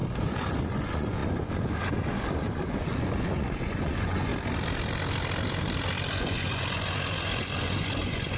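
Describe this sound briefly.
Massey Ferguson 245 Smart 4WD tractor's diesel engine running steadily under load as it pulls a rotavator through flooded mud.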